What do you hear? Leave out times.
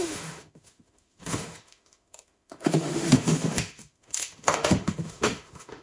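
Box cutter slitting the packing tape on a cardboard box, with tape ripping and cardboard flaps rustling and scraping as the box is opened.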